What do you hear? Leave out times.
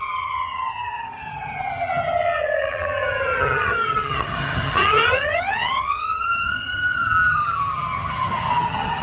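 Fire engine siren wailing in slow rising and falling sweeps, with the truck's engine rumbling as it passes.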